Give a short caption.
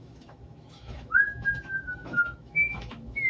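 A person whistling a slow tune: a string of clear held notes that step mostly downward in pitch.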